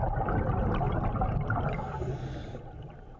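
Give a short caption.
Scuba regulator breathing underwater.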